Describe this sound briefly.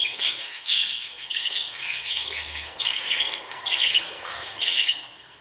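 Female budgerigar chattering and warbling: a fast stream of chirps and squeaks.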